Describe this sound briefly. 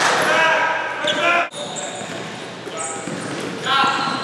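Live sound of a basketball game in a gym.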